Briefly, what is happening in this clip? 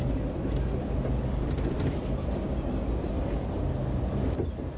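Water-ride boat being hauled up the lift hill: the lift conveyor runs beneath the boat with a steady low rumble and clatter.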